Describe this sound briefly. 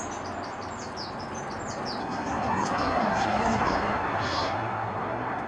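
Small aviary finches twittering.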